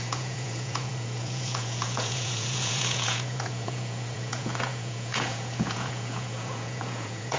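Steady low electrical hum, with scattered light clicks and taps and a brief hiss from about one and a half to three and a half seconds in.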